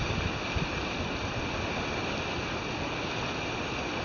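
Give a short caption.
Steady rush of open water with waves, and a few low gusts of wind buffeting the microphone.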